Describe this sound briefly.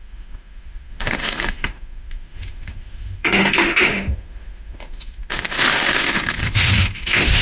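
Irregular rustling and scraping handling noises in bouts.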